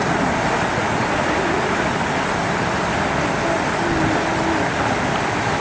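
Steady rushing outdoor background noise at an even level, without distinct events.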